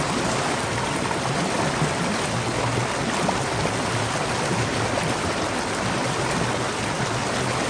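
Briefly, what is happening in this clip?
Waterfall: a steady rush of falling water splashing into its plunge pool, even and unbroken throughout.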